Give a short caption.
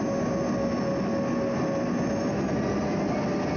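Cabin noise inside a CRJ-200 regional jet on final approach: the steady rush of airflow and the rear-mounted General Electric CF34 turbofans, with several steady whining tones on top.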